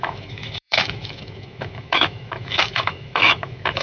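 Kitchen knife cutting garlic cloves on a cutting board: irregular sharp knocks of the blade hitting the board, with scraping between them.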